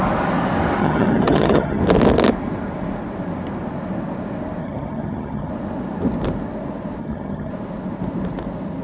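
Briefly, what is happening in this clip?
Car being driven, heard from inside the cabin.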